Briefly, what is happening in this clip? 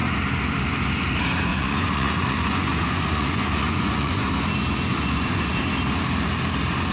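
Tractor engine running steadily as it hauls a loaded sugarcane trolley away, the regular engine pulse slowly fading as it pulls off.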